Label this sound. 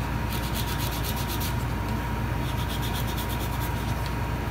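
tissue rubbing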